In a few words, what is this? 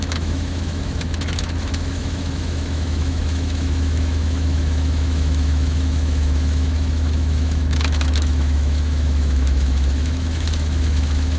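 car interior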